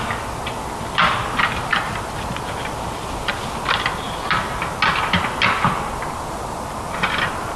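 Red deer stags' antlers clashing: a series of irregular, sharp clacks and rattles, the loudest about a second in and several in quick succession around the middle.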